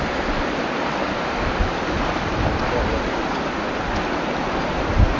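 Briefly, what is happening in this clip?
Wind blowing steadily across open water.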